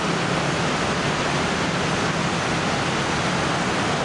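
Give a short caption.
Steady, dense noise of hundreds of scooters streaming downhill past at close range on a wet road: many small engines blended together with tyre hiss, no single machine standing out.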